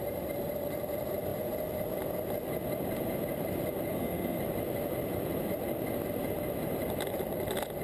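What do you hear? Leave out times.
Loud wind rush on the camera microphone and tyre noise from an electric bicycle riding along a paved street.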